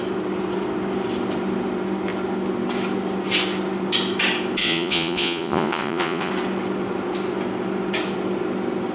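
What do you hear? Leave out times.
A hammer striking a steel conduit-tube frame.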